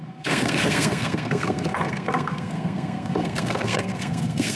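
Plastic stretch wrap and cardboard packaging crinkling and crackling as they are pulled off by hand, with many sharp clicks, starting suddenly about half a second in.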